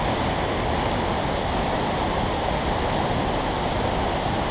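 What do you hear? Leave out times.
Waterfall and the stream below it rushing steadily, an even wash of water noise.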